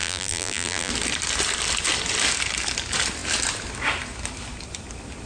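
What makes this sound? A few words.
plastic bag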